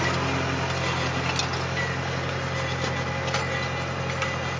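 Compact tractor engine running steadily while it pulls an in-row vineyard weeder with a motorized disc gang through the soil, with a few sharp clicks and knocks from the working tools. The sound eases slightly as the tractor moves away, then cuts off suddenly just before the end.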